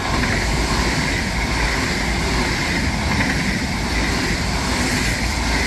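Frecciarossa 1000 high-speed electric train passing through a station at speed without stopping: a loud rush of wheels on rail and air that swells about half a second in, holds steady as the cars go by, and starts to fade near the end.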